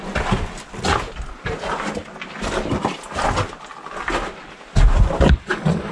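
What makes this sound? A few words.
footsteps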